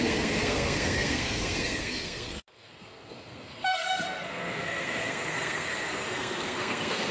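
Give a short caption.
Trenitalia E.464 electric locomotive and its regional passenger coaches passing close by with a loud rumble.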